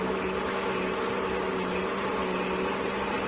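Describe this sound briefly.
Countertop blender motor running steadily, puréeing soaked chiles, tomato, onion and garlic into a thick sauce: an even whirring rush over a constant hum.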